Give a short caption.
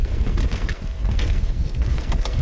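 Mountain bike riding fast down a dirt singletrack: tyres rolling over dirt and the bike rattling with many short clicks and knocks over bumps, over a heavy low rumble of wind on the microphone.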